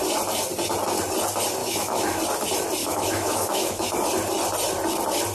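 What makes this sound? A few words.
spoon and pan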